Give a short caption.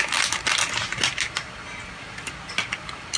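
Sealed plastic LEGO minifigure blind bag crinkling and crackling in a child's hands in bursts of sharp clicks, the loose parts inside clicking as the bag is squeezed and felt to guess which figure it holds.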